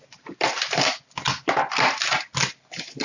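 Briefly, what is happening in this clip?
A sealed box of hockey card packs being slit open, its packs lifted out and a pack wrapper torn open: crinkling and tearing of wrap and wrappers in irregular bursts, with cardboard being handled.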